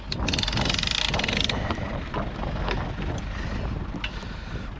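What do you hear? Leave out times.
Wind buffeting the microphone over shallow water at a boat trailer, a steady low rumble.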